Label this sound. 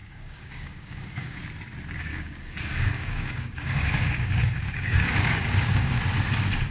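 toy train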